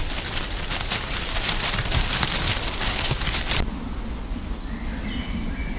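Dense crackling rustle of dry leaf litter right by a trail camera as an animal moves through it. About three and a half seconds in it cuts off abruptly to quieter woodland, with faint short bird chirps.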